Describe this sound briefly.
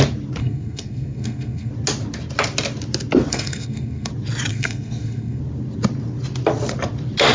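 Trading cards and clear plastic card holders being handled: scattered light clicks, taps and rustles.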